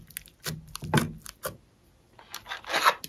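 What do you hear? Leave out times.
Crunchy foam-bead slime being peeled out of a silicone mold and squeezed by hand.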